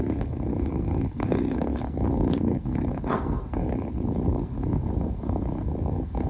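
Three-month-old kitten purring steadily.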